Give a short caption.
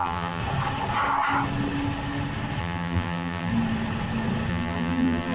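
Sugar syrup bubbling faintly in a saucepan as it cooks toward caramel, with a wooden spatula stirring and scraping the pan a few times.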